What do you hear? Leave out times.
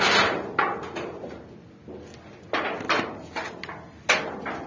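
Irregular scraping and knocking on rough ground.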